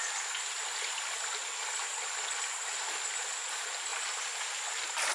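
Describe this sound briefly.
Shallow stream running over rocks.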